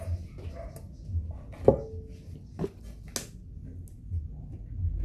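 An aluminium cooking pot knocking and clanking as it is handled after being greased with oil. There are a few sharp knocks, and the loudest, about two seconds in, rings briefly.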